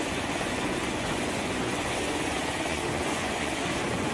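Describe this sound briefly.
Sikorsky UH-60L Black Hawk helicopter hovering at close range: loud, steady noise from its four-blade rotor and twin T700 turboshaft engines.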